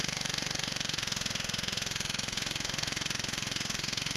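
Motor of a narrow wooden river longboat running steadily under way, a fast even pulse with no change in speed.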